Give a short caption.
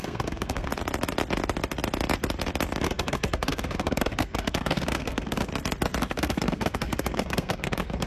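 SpaceX rocket engines heard from the ground during ascent: a loud, continuous low rumble full of rapid crackling and popping.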